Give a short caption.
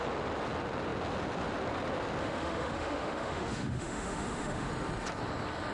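Wind rushing over the microphone of an onboard camera on an electric RC motor glider.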